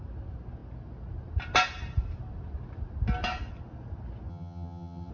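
Two sharp metallic clanks about a second and a half apart, each with a brief ring, from the steel floor jack being worked under the truck, with duller knocks around them.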